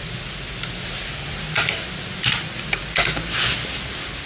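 Typing on a computer keyboard: about six keystrokes in three quick pairs, starting a little under two seconds in.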